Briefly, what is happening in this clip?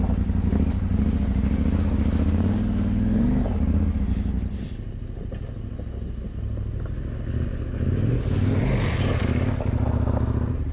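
Adventure motorcycle engine running under way, its pitch rising and falling with the throttle.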